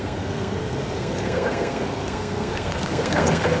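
Forklift running as it rolls toward and onto a shoe on the pavement, a steady rumble that grows slightly louder, with a few sharp clicks in the last second.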